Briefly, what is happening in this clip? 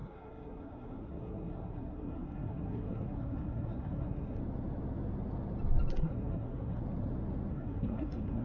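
Camper van driving on the road: a steady low rumble of engine and road noise.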